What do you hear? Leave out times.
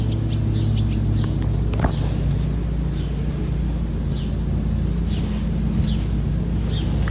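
Outdoor summer ambience: a steady high-pitched insect drone with short, repeated bird chirps, over a low steady hum.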